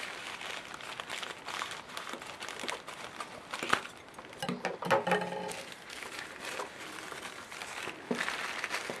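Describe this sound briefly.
Plastic packaging crinkling and rustling as a plastic mailer and clear plastic bags are handled and opened.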